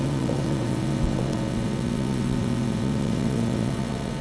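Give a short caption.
Steady electrical mains hum on the audio feed, with a few low tones held unchanged.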